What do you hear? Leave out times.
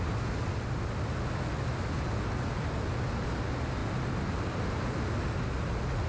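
A Piper PA-28-161's four-cylinder Lycoming engine and propeller running steadily in the climb. The sound is a loud, unchanging low hum with a rushing hiss over it.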